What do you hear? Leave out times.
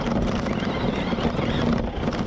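Yokomo YZ-2T 1/10 electric RC truck driving hard on a dirt track, heard from a camera mounted on the car: a high whine from its motor and drivetrain rising and falling with the throttle, over a loud rough rush of wind on the microphone and the chassis running over dirt.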